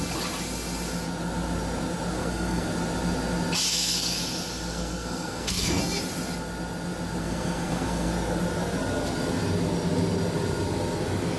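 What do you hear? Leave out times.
Steady hum and rumble inside the restroom of an M7 commuter railcar.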